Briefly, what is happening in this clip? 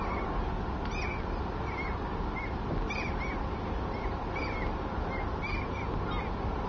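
Steady low rumble from the passing car ferry Regina Baltica.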